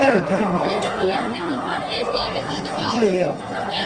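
People talking, with crowd chatter around them.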